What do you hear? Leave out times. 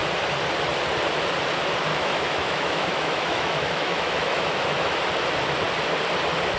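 Wind buffeting the microphone in uneven gusts.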